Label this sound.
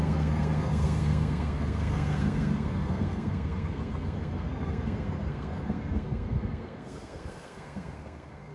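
electric train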